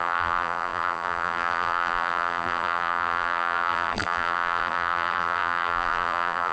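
Steady rushing of wind and tyre noise on a mountain bike descending a dirt trail, through a bike-mounted action camera's microphone. A single sharp knock sounds about four seconds in.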